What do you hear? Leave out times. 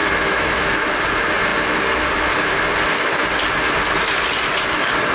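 Light metallic clinks and knocks of hand work on an engine.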